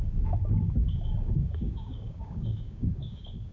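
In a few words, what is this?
rumbling noise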